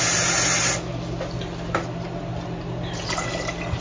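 Kitchen faucet running into a plastic measuring cup at the sink, shut off abruptly about a second in. A few faint knocks follow.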